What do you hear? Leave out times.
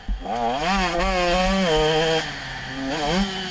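Motocross dirt bike engine heard from on board, revving up and down as the throttle is opened and eased through the track.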